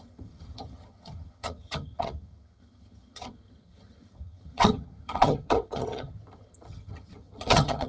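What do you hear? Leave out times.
Knocks, bumps and scrapes of people moving about and handling gear inside a small wooden box blind.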